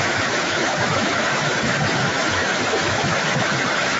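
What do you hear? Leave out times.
Steady rush of a small river cascade pouring over rocks.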